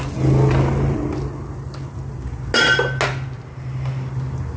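A ceramic plate clinking against a frying pan as grated potato is tipped in: one sharp, ringing clink a little under three seconds in, then a lighter knock just after.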